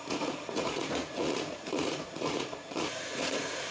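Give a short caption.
Handheld electric mixer whisking egg whites into a meringue, its motor running steadily with frequent clattering knocks from the beaters.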